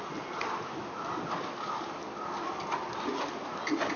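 Knabstrupper horse cantering on the lunge, its hoofbeats faint and irregular.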